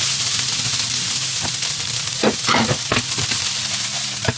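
Stir-fry sizzling steadily in a frying pan, easing a little near the end. From about halfway through come several sharp clacks of metal tongs against the pan as the food is turned.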